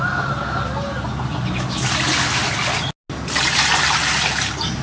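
Water poured from a plastic bowl onto a raw whole chicken in an aluminium basin, splashing. It comes in two pours of about a second each, starting about two seconds in, with a sudden break between them.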